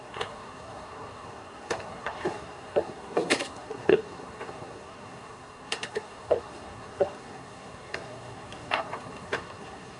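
Irregular clicks and knocks of the parts of a new lawn mower being handled and fitted together during assembly, over a faint steady hum.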